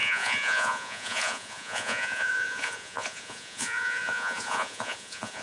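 A cat meowing again and again, about four drawn-out meows that rise and fall in pitch. Between them a metal spoon scrapes and clinks against an enamel bowl as a thick batter is stirred.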